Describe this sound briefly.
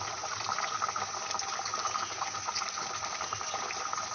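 Beef curry boiling in a pot: a steady bubbling made of many small pops and crackles.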